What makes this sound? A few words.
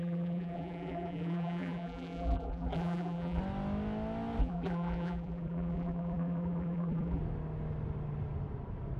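car engine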